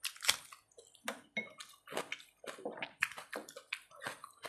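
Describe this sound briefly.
Rice being mixed and mashed with curry by hand on a steel plate: wet squishing and many irregular small clicks of fingers against the metal, along with chewing.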